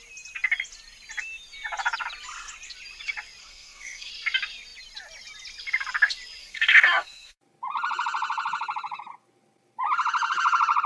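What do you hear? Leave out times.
Raccoons chittering and squealing in many short, high, quavering calls.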